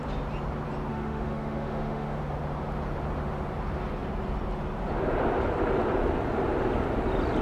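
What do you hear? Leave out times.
Electric trains running across a steel truss railway bridge, heard from a distance as a steady low hum.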